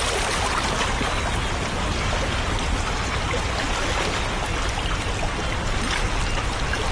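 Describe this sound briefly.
Beach-surf ambience.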